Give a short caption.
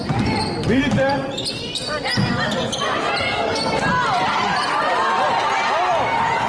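Live basketball game sound in a gym: a basketball dribbling on the hardwood floor, sneakers squeaking, and indistinct voices of players and spectators echoing around the hall.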